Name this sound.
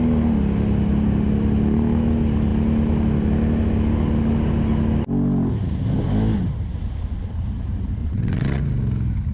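ATV engine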